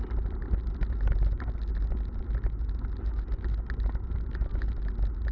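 Bicycle rolling fast over cobblestones, heard through a camera mounted on the bike: a steady low rumble with dense rattling clicks from the bumps of the stones.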